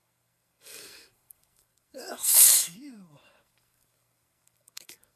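A man's loud sneeze about one and a half seconds in, set up by a sharp breath in, ending in a voiced 'choo' that falls in pitch. Another breath is drawn near the end. It is one of a long run of sneezes set off by heavy air freshener spray.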